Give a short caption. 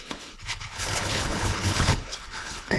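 Metal tools and parts clattering and scraping, with scattered knocks and thunks, as work on a motorcycle begins.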